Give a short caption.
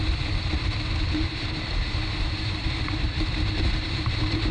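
Open tour motorboat's engines running steadily at speed, with the rush of water past the hull.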